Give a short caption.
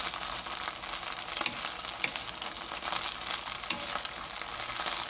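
Shishito peppers sizzling in a little oil in a nonstick frying pan, stirred with a wooden spatula: a steady crackling sizzle dotted with short ticks as the spatula moves them.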